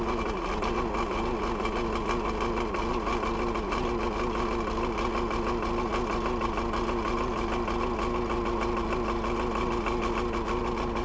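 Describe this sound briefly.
Perkins 4.236 four-cylinder diesel in a JCB 1400B backhoe, started cold on the starter. It cranks and fires unevenly, getting louder.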